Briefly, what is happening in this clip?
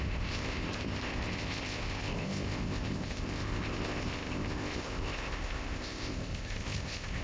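Mountain bike descending a dirt downhill trail at speed, heard from a camera mounted on the rider: a steady rumble of tyres on dirt and wind on the microphone, broken by frequent knocks and rattles as the bike goes over bumps.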